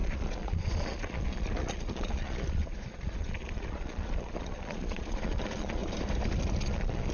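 Mountain bike rolling over a rocky gravel trail: tyres crunching and bumping on loose stone, with scattered clicks and rattles from the bike and wind rumbling on the action camera's microphone.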